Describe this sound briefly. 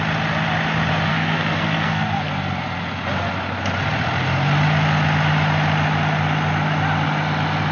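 John Deere 5105 tractor's three-cylinder diesel engine running close by at steady revs.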